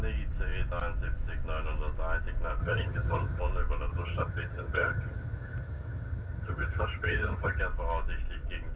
in the train, approaching leipzig, announcement
soundmap d: social ambiences/ listen to the people - in & outdoor nearfield recordings